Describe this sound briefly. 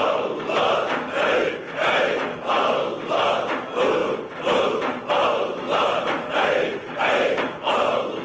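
A large group of men chanting dhikr in unison.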